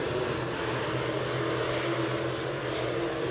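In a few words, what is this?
race car engines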